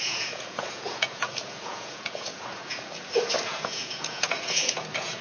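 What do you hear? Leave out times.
Wooden chopsticks clicking and tapping against the rim and inside of a clay pot as they push herbs into the hot soup: irregular light clicks.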